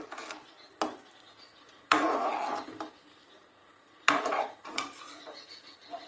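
Perforated steel ladle stirring spiced broth in an aluminium pressure cooker, scraping and knocking against the pot about five times; two of the strokes, near the middle and a little later, are longer scrapes.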